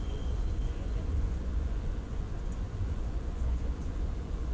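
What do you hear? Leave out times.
Ride noise inside an R179 subway car in motion.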